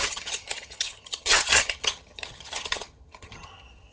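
Foil wrapper of a Pokémon booster pack crinkling in the hands as the cards are slid out of it, in quick bursts that are loudest about one and a half seconds in and die away about three seconds in.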